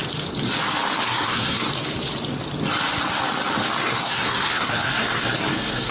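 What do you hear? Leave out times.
Potato wedges frying in hot oil.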